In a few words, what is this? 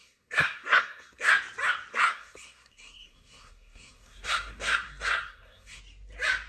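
dog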